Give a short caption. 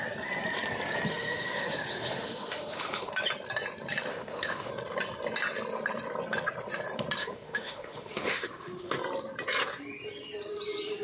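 A steel ladle stirring in a clay cooking pot of curry, with irregular clinks and knocks of metal on clay and on a small steel bowl as curry is ladled into it.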